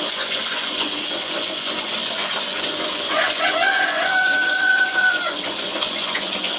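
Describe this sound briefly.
Tap water running steadily into a stainless steel sink, splashing over a plucked chicken as it is washed by hand.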